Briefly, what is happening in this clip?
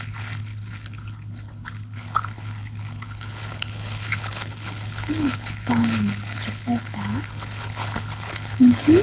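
Close-miked ASMR sounds of a mimed dental scaling: scattered soft clicks and crunches with two longer hissing scrapes.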